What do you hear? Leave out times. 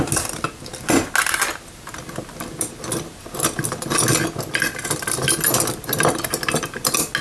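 A bundle of metal crochet hooks with plastic grips rattling and clinking against each other as they are handled and sorted by hand.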